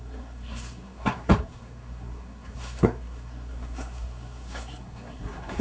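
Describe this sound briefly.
Kitchen cupboard doors and their contents knocking and banging at irregular intervals while someone searches for a bottle of vanilla extract.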